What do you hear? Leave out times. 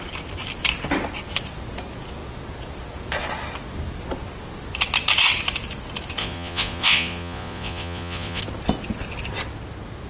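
Small hardware being handled on a tabletop: scattered clicks, taps and short scrapes of metal standoffs, screws, a hex key and a circuit-board stack against a black aluminum case.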